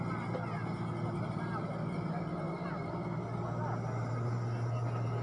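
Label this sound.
excavator engine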